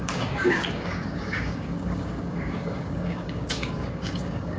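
A person eating, with chewing and small, scattered mouth clicks over a steady low room hum. One brief louder sound comes just under a second in.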